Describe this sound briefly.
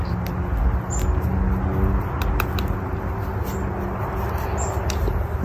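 A mouse caught by a cat giving a few short, faint, high-pitched squeaks over a low rumble.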